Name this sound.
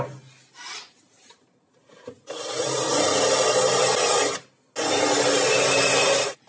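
drill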